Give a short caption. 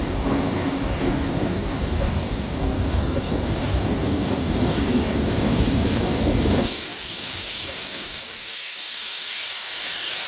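Low rumble around a standing train.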